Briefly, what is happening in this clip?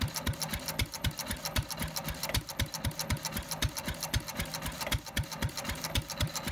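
Fairbanks-Morse Z 1½ hp hit-and-miss stationary engine running on its first run after restoration, a fast, even clatter of strokes and valve gear.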